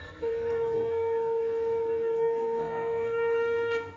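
Conch shell (shankha) blown in one long, steady note with a bright, horn-like tone, starting about half a second in and held to the end. It is the traditional auspicious call sounded at the shubho drishti rite of a Bengali wedding, as the bride is brought in.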